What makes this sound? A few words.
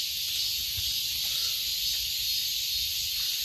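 insects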